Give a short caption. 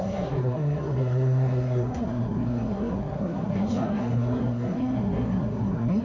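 Inside a 1991 Orion I transit bus under way: the Detroit Diesel 6V92 two-stroke V6 diesel drones steadily.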